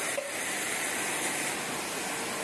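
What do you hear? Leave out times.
Roll-to-roll screen printing machine running, a steady mechanical hum and hiss.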